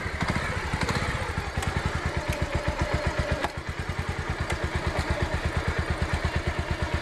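Motorcycle engine idling with an even, rapid beat of exhaust pulses while the bike is walked round by hand.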